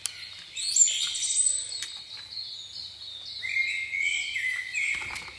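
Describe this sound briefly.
Songbirds singing in repeated phrases of quick chirps and trills, with short pauses between phrases.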